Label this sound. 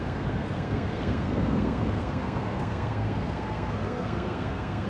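siren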